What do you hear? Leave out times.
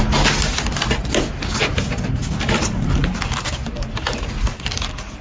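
Sheets of paper rustling and being shuffled as pages are fitted into a wire binding machine and a spiral-bound notebook is flipped through. A few light clicks and taps are spaced through it.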